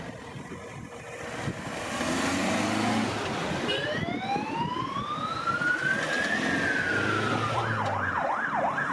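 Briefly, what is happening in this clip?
UK police vehicle sirens.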